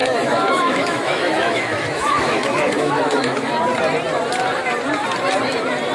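Overlapping chatter of a group of people talking at once around a dining table, with no single voice standing out.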